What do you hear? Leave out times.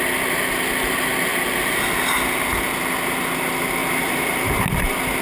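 Handling noise from a body-worn camera.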